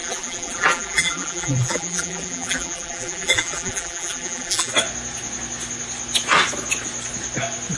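Mouth sounds of a person eating balut: scattered lip smacks and small sharp clicks, the loudest about six seconds in, with a brief low hummed murmur about one and a half seconds in. A faint steady high whine runs underneath.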